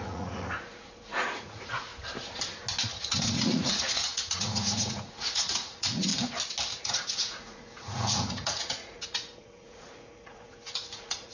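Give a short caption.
Dog growling during play.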